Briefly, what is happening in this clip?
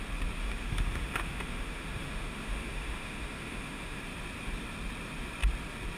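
Steady rushing of a small stream over rocks, with a few short knocks.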